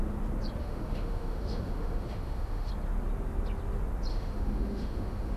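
Outdoor park ambience: a steady low rumble, with a small bird giving short, high, falling chirps about every half second.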